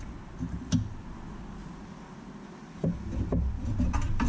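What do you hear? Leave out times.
Knocks and clicks as the front lower control arm of a Hyundai Santa Fe is handled and shifted into line.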